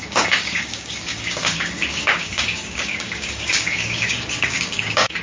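Hot oil sizzling and crackling in a pan as foil-wrapped chicken kababs go in to fry, with a few louder pops.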